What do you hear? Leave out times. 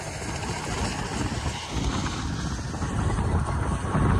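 Strong wind blowing across the microphone.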